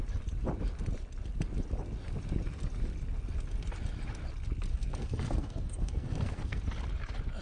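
Mountain bike riding fast down rocky singletrack: wind buffets the microphone in a heavy rumble while the tyres and frame rattle, with frequent clicks and knocks as the bike rolls over rock.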